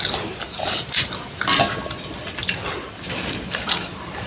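A few sharp, separate clinks of stainless steel bowls and plates being handled during a meal. The loudest comes about a second in.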